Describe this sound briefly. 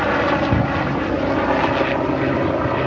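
Sikorsky UH-60 Black Hawk helicopter flying overhead.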